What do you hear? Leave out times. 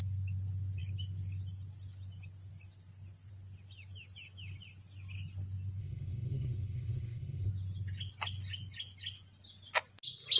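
Steady high-pitched drone of insects with birds chirping in short repeated calls over it, and a low steady hum underneath.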